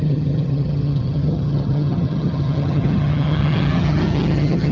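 Motorcycle engine running with a steady low rumble, a little louder about three and a half to four and a half seconds in, then breaking off abruptly near the end.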